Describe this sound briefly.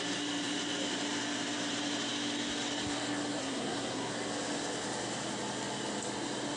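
Midea M6 robot vacuum cleaner running, a steady whir of its suction motor with a constant hum.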